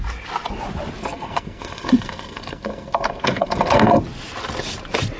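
Light clicks and knocks of a mug and a thermos bottle being handled over a wooden table, with the loudest clatter about three and a half seconds in as the mug is hung on a wall hook.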